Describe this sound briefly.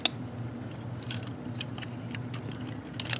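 Plastic parts of a TFC Divebomb transformable figure clicking and rattling as they are handled and pressed together.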